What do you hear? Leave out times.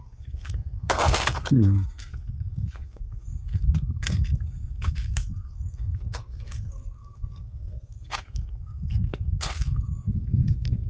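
Wind rumbling on the microphone and footsteps through dry fallen teak leaves and grass.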